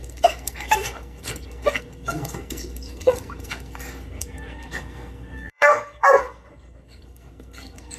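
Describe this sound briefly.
Dog barking in short high yips.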